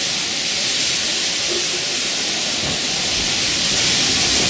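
Steady hiss of heavy rain in gusty wind. Low rumbling buffets of wind come and go, more often in the second half.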